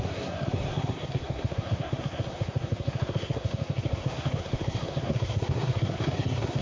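Honda Tiger motorcycle's single-cylinder four-stroke engine running at low revs while riding, a steady low exhaust beat that eases slightly and picks up again toward the end.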